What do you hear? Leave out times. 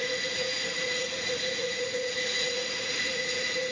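Airbus A400M Atlas's four Europrop TP400-D6 turboprop engines idling with the propellers turning, a steady whine made of several held tones over a constant rush.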